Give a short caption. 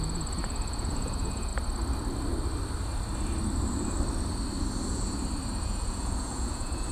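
Insects trilling steadily in a high, finely pulsing chorus, over a low rumble of outdoor noise.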